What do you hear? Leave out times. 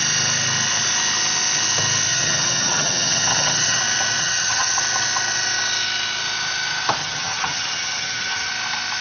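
KitchenAid food processor motor running steadily on high, shredding broccoli pressed down the feed tube. It gives a steady whine that steps up slightly in pitch a couple of times, with a few short knocks.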